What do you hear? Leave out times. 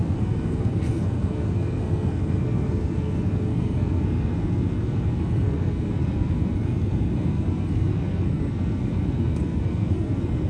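Steady cabin noise inside a Boeing 737 MAX 8 airliner in flight: an even low rumble of airflow and its CFM LEAP-1B engines, with a faint steady hum underneath.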